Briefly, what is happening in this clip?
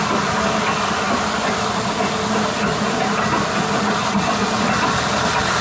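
Postwar Lionel O gauge toy steam train running on tinplate track: two held blasts of the locomotive's chord whistle.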